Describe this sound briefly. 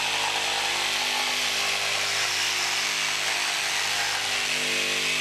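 Electric jigsaw cutting curves through a board, its motor and reciprocating blade running steadily.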